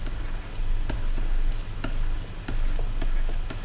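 Stylus writing on a tablet surface: irregular light taps and scratches as words are handwritten, over a low steady hum.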